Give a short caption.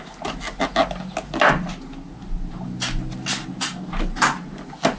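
Hands handling the spark plug lead and cables on a small outboard engine's powerhead: a scatter of small clicks, taps and rubs of plastic and rubber parts.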